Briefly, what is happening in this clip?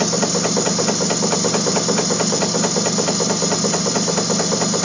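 Märklin 4161 twin-cylinder toy steam engine running steadily, its pistons and flywheel making a fast, even clatter over a steady hiss.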